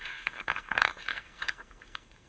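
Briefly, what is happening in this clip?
Page of a large picture book being turned.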